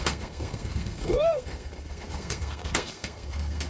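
Domestic pigeons in a loft: one short cooing call that rises and falls in pitch about one and a half seconds in, with a few light knocks and clicks around it over a low steady rumble.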